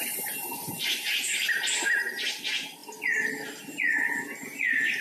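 Rustling and scuffling in dry leaf litter, with a few high calls. From about halfway in comes a run of short, high animal calls, about one a second, each dropping in pitch and then levelling off.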